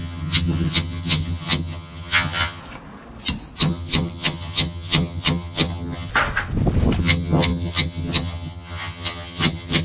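Hammer blows chipping away at brick, a quick series of sharp strikes at about two to three a second, each with a short metallic ring.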